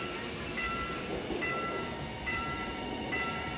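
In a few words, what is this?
crossing bell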